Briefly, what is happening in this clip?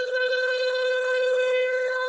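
Bugle holding one long, steady note of a funeral bugle call, played after a few shorter notes.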